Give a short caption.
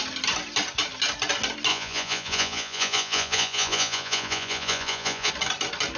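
Wire whisk beating a raw egg in a stainless steel mixing bowl.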